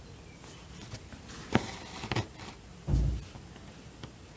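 Cross-stitch needle and floss being worked through the fabric: faint rasps of thread drawn through the weave and a couple of small sharp clicks, with a dull thump about three seconds in.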